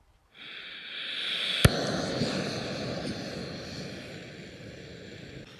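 Small canister backpacking stove being lit: gas starts hissing about half a second in, a single sharp igniter click follows a little over a second later, then the burner runs with a steady roar under the pot, easing slightly near the end.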